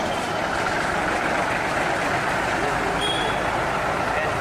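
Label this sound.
outdoor ambience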